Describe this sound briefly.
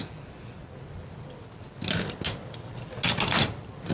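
Handling noise from a small W1209 thermostat circuit board and its wires.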